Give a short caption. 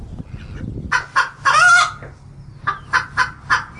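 Domestic poultry calling: a run of short, quick quacking calls.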